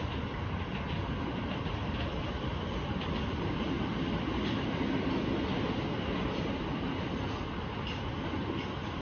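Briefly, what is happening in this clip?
Tokyo Metro Ginza Line subway train running through a tunnel, heard from inside the front car: a steady rumble of wheels on rail, with a few faint clicks from rail joints.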